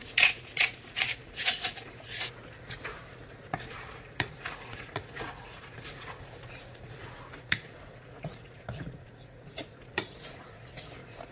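A cooking utensil stirring a dish in a pan, with quick clicks and taps against the pan, about three a second at first and then fewer and more spread out.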